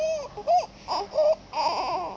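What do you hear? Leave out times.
Infant crying and fussing in short bursts.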